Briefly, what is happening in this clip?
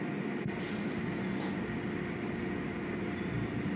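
Automatic tunnel car wash heard from inside the car: the wash machinery runs steadily while water sprays and cloth curtain strips swish over the car.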